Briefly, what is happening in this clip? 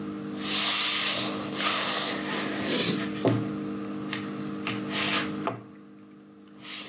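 Steady electrical hum and hiss from a desk microphone.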